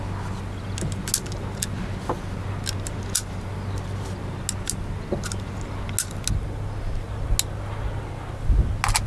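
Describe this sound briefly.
Handling of an APS Stechkin machine pistol: light metallic clicks and rattles.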